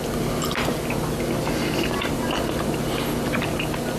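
Someone biting and chewing a strawberry Melona frozen milk ice cream bar: quiet, scattered mouth clicks and smacks, with one sharper click under a second in.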